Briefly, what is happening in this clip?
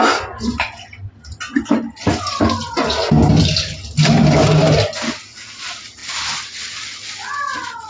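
Kitchen tap water running into a stainless steel sink and a metal bowl, coming in spells with splashing as vegetables are rinsed, with occasional knocks.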